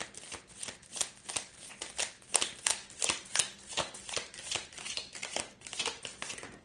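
A tarot deck being shuffled by hand: a quick, uneven run of soft card flicks and slaps, several a second, as a clarifier card is sought.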